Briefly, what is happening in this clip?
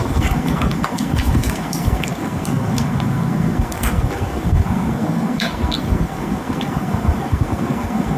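Small plastic toy pieces being handled and fitted together by hand, making scattered faint clicks and taps over a low background hum.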